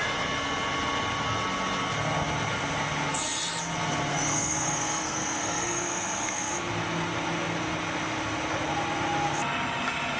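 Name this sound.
machine tool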